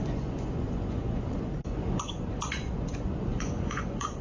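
A metal fork and spoon clinking and scraping against a ceramic bowl while scooping soft baked apple flesh off the skins. There are a few clinks at first, then a quick run of sharp ones over the second half.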